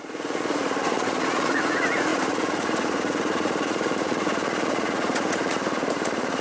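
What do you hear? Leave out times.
Ride-on miniature railway locomotive running along the track, a steady hum of the running loco under fast clicking from the wheels and rails.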